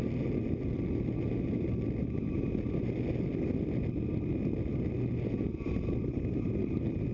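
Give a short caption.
DJI F550 hexacopter's six motors and propellers running, heard through a camera mounted on its frame: a steady whine over heavy, rough wind noise buffeting the microphone.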